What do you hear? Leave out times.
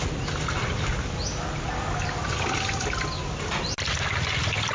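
Mushrooms being washed by hand in a metal basin of water: splashing and water dribbling back into the basin.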